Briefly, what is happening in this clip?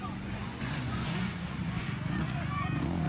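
Several dirt bike engines revving and running as bikes pass one after another on the trail, their pitch rising and falling with the throttle, with spectators' voices underneath.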